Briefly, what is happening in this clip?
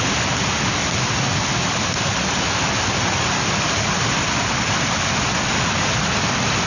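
Waterfall and fast-moving creek water making a steady, even rush, with a few brief knocks scattered through it.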